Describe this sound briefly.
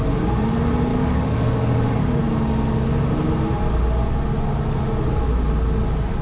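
City transit bus in motion, heard from inside: a steady low engine and road rumble, with a drivetrain whine that rises and falls in pitch as the bus speeds up and slows down.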